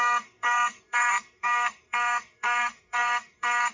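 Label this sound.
fire alarm horn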